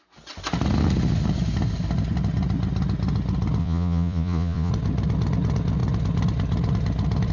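Bajaj Pulsar 220 single-cylinder motorcycle engine running steadily on the move, heard from the rider's own bike together with road noise; it fades in about half a second in.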